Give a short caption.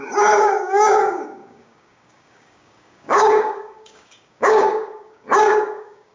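Basset hounds howling back and forth in short baying calls, about nine in all.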